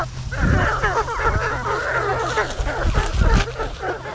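A flock of backyard chickens clucking and squawking together, many calls overlapping as they crowd in for food scraps, with a few low thumps about a second in and again after three seconds.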